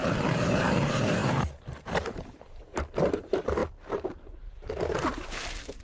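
Hand-cranked ice auger drilling through lake ice. A steady grinding scrape of the blades cutting breaks off about one and a half seconds in into shorter, uneven scraping and crunching strokes as the auger is turned and lifted from the hole.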